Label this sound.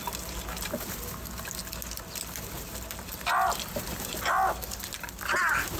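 crow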